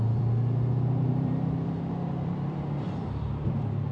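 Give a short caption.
2018 Subaru STI's turbocharged 2.5-litre flat-four.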